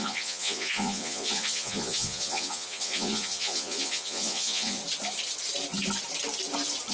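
Water running steadily from cut bamboo spouts into a stone shrine hand-washing basin (chōzubachi), a continuous splashing trickle.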